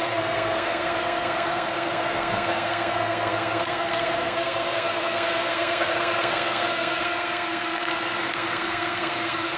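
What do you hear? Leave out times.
Four high-speed Delta AFB1212SH 120 mm fans on a homemade water-cooling radiator running flat out: a steady rush of air with a steady hum of several tones.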